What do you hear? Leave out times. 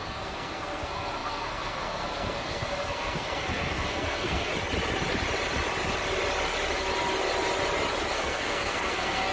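1999 Kenworth grain truck's diesel engine running steadily.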